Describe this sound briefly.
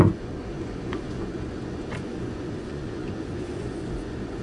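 Small metal parts and tools clicking and clinking as a new brush is fitted into an autopilot's electric drive motor, over a steady low hum.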